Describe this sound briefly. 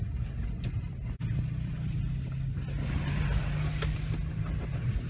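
Toyota Prado driving along a wet dirt track, heard from inside the cabin: a steady engine drone with tyre and road rumble.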